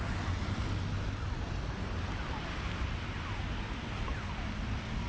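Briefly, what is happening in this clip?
Steady traffic noise on a rain-wet city street: a continuous rush of tyres and engines with a low engine hum underneath.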